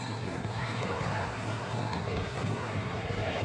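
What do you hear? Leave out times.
Basketball game in a large gym: spectators' and players' voices echo in the hall, with a basketball bouncing on the hardwood court.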